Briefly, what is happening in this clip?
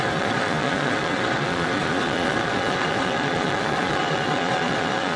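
Single-layer plastic sheet extrusion line running: a loud, steady machine drone made of many steady tones.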